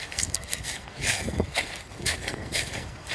Soundscapes > Nature
Brisk walk in leaves a little wind
I recorded this on my iPhone 17 Pro Max or me walking through the leaves in my yard.
crunch, walking, wind